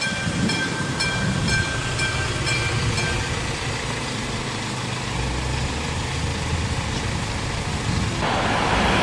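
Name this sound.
freight train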